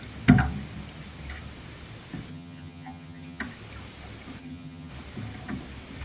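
Knocks and clicks aboard a sailing yacht under way, muffled: one sharp knock about half a second in, then a few fainter ticks and knocks, over a low steady rumble.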